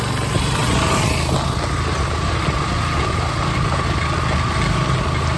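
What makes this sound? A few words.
motorcycle engine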